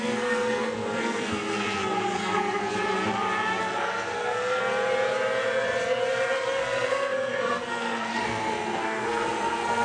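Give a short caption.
A pack of 600cc open-wing micro sprint cars racing on a dirt oval, their high-revving motorcycle-based engines running together as one continuous sound.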